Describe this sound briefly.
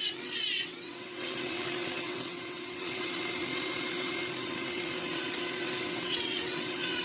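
Dremel rotary tool running with a steady whine while its bit carves fine beard-hair grooves into wood.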